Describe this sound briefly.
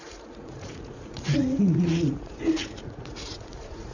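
Scattered light clicks and taps of spoons, cups and eggs being handled at a table.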